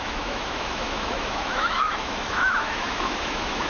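A steady, loud rushing hiss with no clear source, with faint distant voices briefly about halfway through.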